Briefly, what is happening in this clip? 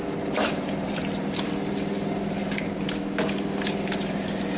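Frozen raspberries in a little water heating in a small saucepan, giving off irregular small pops and clicks as they thaw toward the boil, over a steady low hum.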